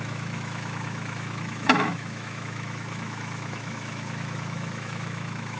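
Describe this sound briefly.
Boat engine running steadily under way, a constant low hum.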